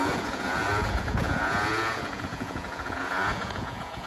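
Scooter engine, a Piaggio Zip fitted with a 125cc Gilera Runner engine, revving hard in several rising-and-falling sweeps, loudest a little over a second in.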